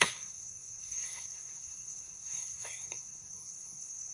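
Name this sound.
hammer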